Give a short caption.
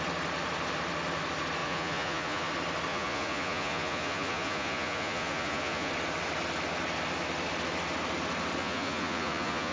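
Industrial vacuum truck's engine and vacuum blower running steadily: a constant low engine drone under a dense, even hiss.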